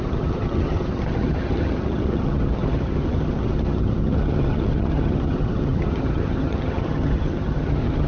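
Motorcycle on the move: steady wind rumble on the rider's microphone with the Bajaj Pulsar NS 200's single-cylinder engine running under it at a steady pace.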